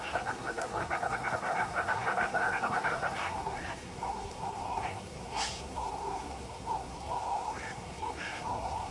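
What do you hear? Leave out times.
Frogs calling.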